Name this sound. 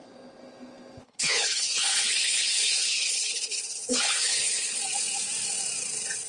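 electric drill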